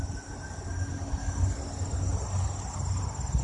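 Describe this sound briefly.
Crickets chirping in a steady, fast-pulsing high trill, over a constant low rumble.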